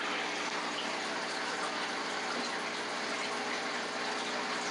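Steady running water with a faint low hum underneath.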